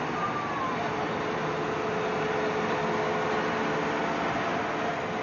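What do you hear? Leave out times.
John Deere 7R 310 tractor's engine running as the tractor drives slowly past, a steady whine over the engine noise.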